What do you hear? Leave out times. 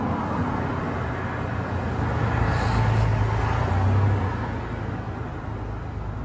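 A road vehicle passing by.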